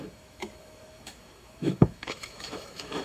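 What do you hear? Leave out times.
Plastic baby spoon stirring and scraping a thick flour paste in a plastic bowl.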